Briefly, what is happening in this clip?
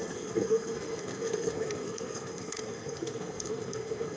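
Underwater noise picked up by a diving camera.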